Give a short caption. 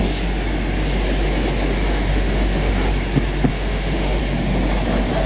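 Dirt bike riding, its engine mostly covered by a steady rush of wind over the microphone.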